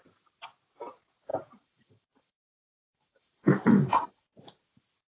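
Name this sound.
voice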